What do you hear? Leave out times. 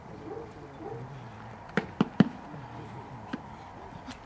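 Black giant schnauzer growling low as it grips and tugs a helper's bite sleeve in protection work.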